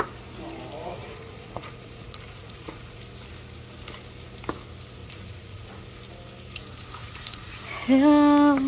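Bitter melon stir-fry sizzling faintly in a frying pan as a wooden spatula stirs it, with a few light taps and scrapes. About seven and a half seconds in, a voice sings a loud held note, and another starts right at the end.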